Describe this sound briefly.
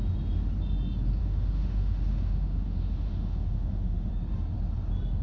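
Road traffic heard from inside a moving vehicle: a steady low rumble of engines and road noise, with motorcycles and an auto-rickshaw riding alongside.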